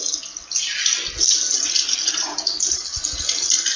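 Water running from an electric instant-heating faucet into a sink, splashing over a hand held under the stream.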